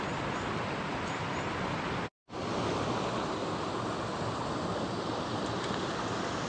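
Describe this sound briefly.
Mountain stream water rushing over rocks and a small cascade, a steady wash of noise.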